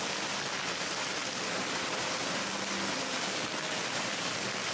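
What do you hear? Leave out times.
Fountain jets splashing into a pool.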